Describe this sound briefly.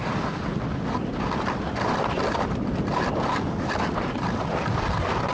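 Skis scraping and chattering over chopped, tracked-up snow at speed, rising in irregular surges, with wind rushing over the microphone.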